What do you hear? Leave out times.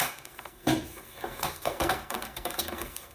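Hard plastic clicks and knocks from a Roborock S7 robot vacuum's lid and cover panels being handled and lifted off by hand. There are several sharp separate clicks.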